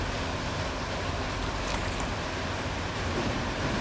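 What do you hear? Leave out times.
The German Navy replenishment ship Bonn (A1413) passing close by: a steady rush of water from its bow wave and wash along the hull, with a low steady hum underneath.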